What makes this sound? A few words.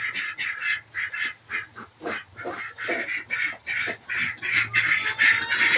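duck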